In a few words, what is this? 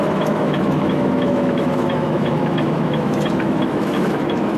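turn signal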